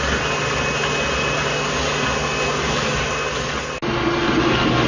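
Electric hand mixer beating egg yolks with sugar and water for a sponge batter, with a KitchenAid stand mixer whipping egg whites alongside: a steady motor whir. About four seconds in the sound drops out for an instant and comes back with a slightly different hum.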